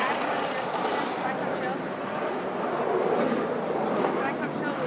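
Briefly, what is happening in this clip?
Steady outdoor background noise of road traffic, with faint voices at times.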